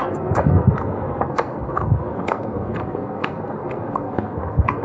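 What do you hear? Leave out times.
Close-miked chewing and lip-smacking of roast chicken and rice, with irregular sharp wet clicks from the mouth.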